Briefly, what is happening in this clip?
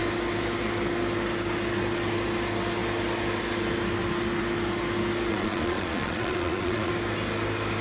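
Portable flood-water pump's engine running steadily with a constant hum, water gushing from its discharge hose.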